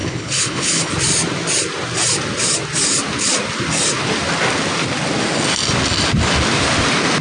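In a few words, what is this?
spray can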